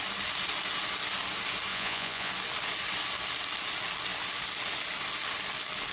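Sliced onions sizzling steadily in oil in a frying pan as they caramelize.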